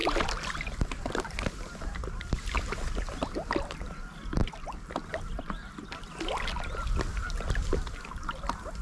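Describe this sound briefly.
Geese honking repeatedly, their calls coming in short bouts. Sharp clicks and knocks sound close by throughout.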